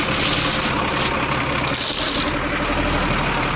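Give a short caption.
Mechanical ratcheting and clicking from a toy bicycle's chain and freewheel while it tows a toy dump truck on a chain.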